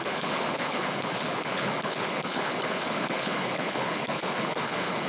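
Ferrocerium rod scraped with a steel striker: repeated short, sharp scrapes, about two or three a second, throwing sparks into dry bracken fern used as tinder.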